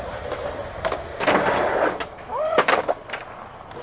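Skateboard wheels rolling on concrete, with a loud clatter of the board about one and a half seconds in and sharp clacks of board pop and landing near three seconds.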